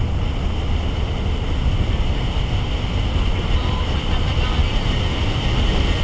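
Steady wind rush and road noise on a GoPro mounted on the outside of a moving car, with tyres rolling on asphalt.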